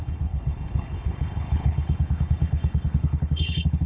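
A small two-wheeler engine running at low speed, heard from on board as a steady rapid low pulsing over a rough lane. A brief high-pitched tone sounds near the end.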